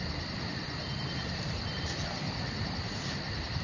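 Outdoor ambience of insects: a steady high drone with a fast, even pulsing about seven times a second, over a low rumble.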